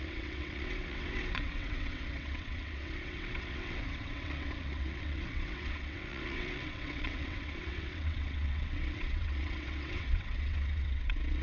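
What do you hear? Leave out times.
Dirt bike engine running along a rough dirt trail.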